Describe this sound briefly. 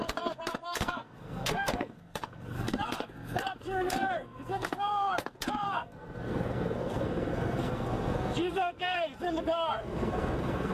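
Sustained gunfire, many shots in rapid, uneven strings.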